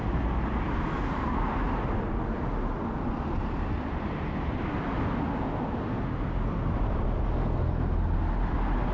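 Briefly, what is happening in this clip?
Steady road traffic.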